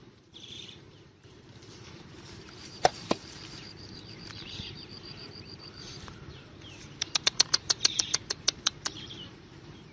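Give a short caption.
Runs of quick sharp clicks and knocks from a hand digging tool chopping into wet soil, with birds chirping in the background.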